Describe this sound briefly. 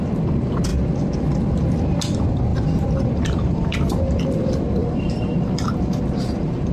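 Close-miked chewing of a mouthful of rice and chicken curry, with many short wet clicks from the mouth.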